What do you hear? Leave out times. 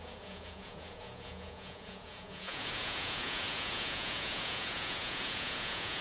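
Pressure cooker's whistle weight lifting and releasing steam. First it hisses in quick pulses.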